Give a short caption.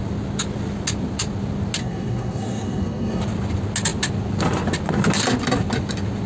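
Sharp clicks and clatter from a hand tool working a copper wire during cutting and crimping.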